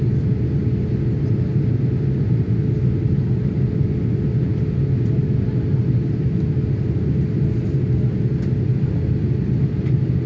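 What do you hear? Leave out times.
Steady cabin noise of a Boeing 787 Dreamliner in flight: a low, even rumble of engines and airflow, with a constant hum running through it.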